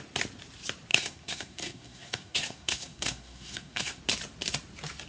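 A deck of oracle cards being shuffled by hand: a run of quick, light card slaps and flicks, about three a second.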